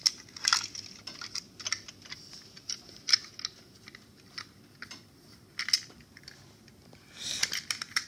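Plastic TrackMaster toy train coaches and wagons clicking and clacking against each other as they are handled, a scatter of light irregular clicks with a short scrape near the end.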